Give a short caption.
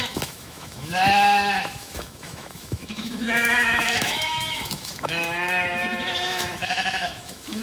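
Sheep in a flock bleating over and over: about a dozen wavering bleats of differing pitch from several animals, some close together.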